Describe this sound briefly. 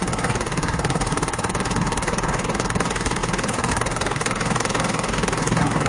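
Kirloskar 15 HP single-cylinder diesel engine catching after hand-cranking.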